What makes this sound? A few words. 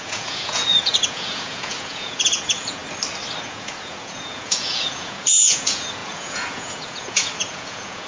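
white-eye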